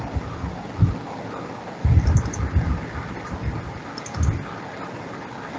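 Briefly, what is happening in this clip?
Irregular clicks and dull taps of a computer mouse and keyboard being worked, picked up through a video-call microphone.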